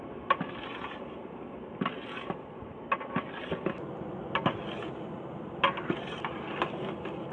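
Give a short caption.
Long metal stirrer scraping and knocking against the side and bottom of a large aluminium cooking pot, stirring roasting semolina and sugar syrup.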